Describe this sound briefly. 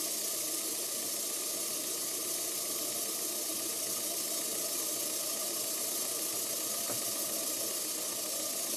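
Stuart Turner twin launch model steam engine, a small vertical two-cylinder engine, running steadily on live steam: a continuous hiss of steam with the engine's mechanical running.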